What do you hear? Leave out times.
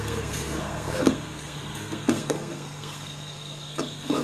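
Hands rolling a crumb-coated egg chop in biscuit crumbs in a steel plate: scattered soft knocks and scrapes against the metal.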